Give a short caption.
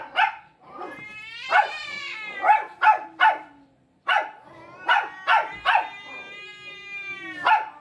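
A dog barking in quick bursts of four or five, with two long wavering howls between the bursts.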